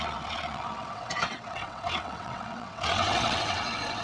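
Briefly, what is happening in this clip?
Sonalika 750 diesel tractor engine working under load, pulling a fully loaded trolley up a gravel slope.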